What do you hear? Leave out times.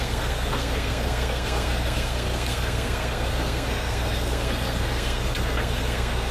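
Steady trickle and patter of water running down inside aquaponic grow towers, over a constant low hum.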